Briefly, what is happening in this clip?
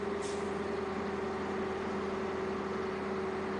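An engine running steadily under a rushing noise.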